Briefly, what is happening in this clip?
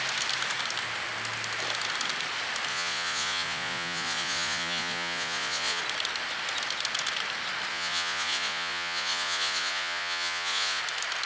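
HO-scale model freight cars rolling past in a long string on the track: a steady rattling clatter of many small wheels with fine, rapid clicks.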